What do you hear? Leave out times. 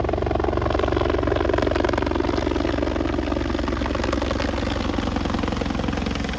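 Bell 412 helicopter, with its four-bladed main rotor and twin turbine engines, running loudly and steadily as it comes in low on its approach to land and hovers. Its pitch shifts and sweeps as it moves overhead.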